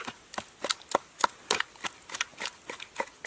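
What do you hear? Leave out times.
A cleaver chopping a raw pig leg on a wooden board.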